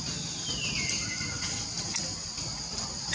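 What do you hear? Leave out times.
Steady high-pitched chirring of insects in the forest.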